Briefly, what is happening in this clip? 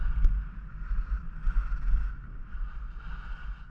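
Wind buffeting the microphone of a camera worn by a downhill skier, with skis scraping over hard-packed groomed snow.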